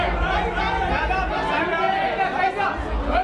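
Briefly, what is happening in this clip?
Several people talking over one another close by, in indistinct overlapping chatter.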